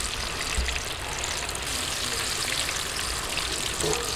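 Chicken pieces deep-frying in hot oil in an iron kadai, the oil sizzling steadily, with a dull thump about a second in.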